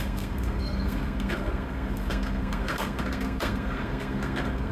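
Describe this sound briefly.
Hard plastic parts of a HONITURE H9 cordless stick vacuum clicking and knocking as they are handled and fitted together: scattered sharp clicks.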